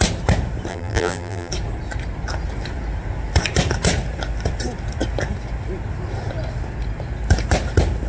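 Boxing gloves hitting focus mitts in three-punch combinations: three sharp smacks a fraction of a second apart, repeated three times about every four seconds, with a softer single hit just before the end.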